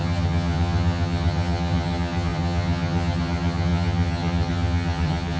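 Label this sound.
diesel engine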